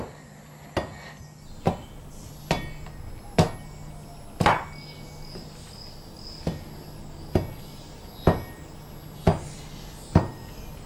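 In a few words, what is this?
machete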